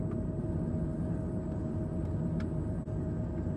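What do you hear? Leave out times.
Boeing 737-900ER cabin over the wing: a steady engine rumble.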